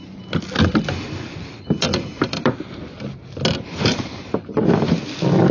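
Small clicks, knocks and rubbing of gear being handled: several sharp clicks a second or so apart, then a longer rubbing sound near the end.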